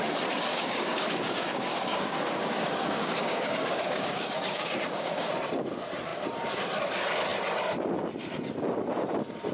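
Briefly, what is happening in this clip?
Narrow-gauge steam train, the 1902 locomotive WB5 with its passenger coaches, rolling close past with continuous wheel-on-rail clatter.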